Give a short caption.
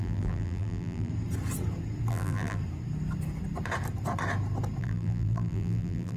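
A folded DJI Mavic Mini drone being handled into its padded carrying case: light rubbing and scraping of plastic against the case lining.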